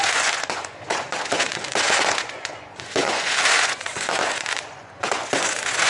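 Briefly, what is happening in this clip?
Fireworks and firecrackers going off in a rapid, continuous string of bangs, pops and crackling, with a few short lulls.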